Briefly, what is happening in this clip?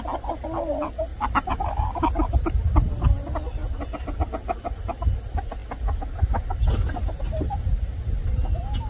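Chickens clucking.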